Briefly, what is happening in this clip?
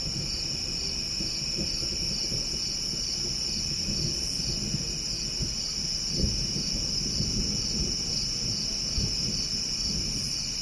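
Steady chorus of night insects, a high, evenly pulsing chirr.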